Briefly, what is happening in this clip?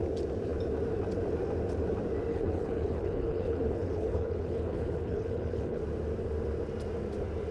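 Steady rumble of wind on the microphone and tyre noise from a bicycle rolling along an asphalt bike lane, with a few faint ticks.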